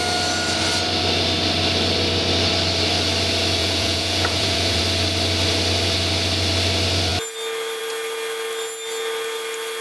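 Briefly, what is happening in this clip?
Table saw running with its blade spinning as a block of wood is fed across it along a miter-gauge fence. A steady machine hum with sawing noise.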